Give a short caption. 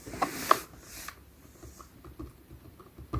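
Mostly quiet, with faint rustling and scratching as a cat moves and paws about on bed covers.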